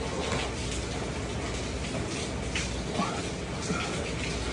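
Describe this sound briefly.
Steady hiss of heavy rain pouring down outside the garage, with a few faint knocks and scuffs as a man drops into a burpee.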